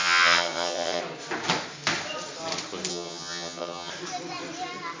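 Spectators' voices in a large hall, with a loud shout about half a second in and a few sharp smacks, typical of savate kicks and punches landing, around the middle.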